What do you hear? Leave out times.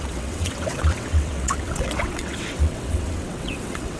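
Shallow lake water sloshing and dripping faintly as a person wades and dips a mesh net bag.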